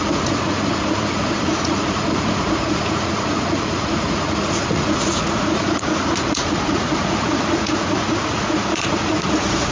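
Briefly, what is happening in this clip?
A steady mechanical hum, like an electric fan or room cooler running, with a few faint clicks scattered through it.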